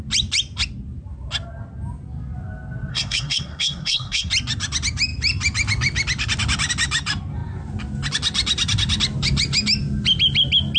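Ashy drongo singing in loud bursts of rapid, sharp repeated notes: a short burst at the start, a run of about four seconds whose notes fall in pitch, another run near the end, and a quick series of even notes to finish.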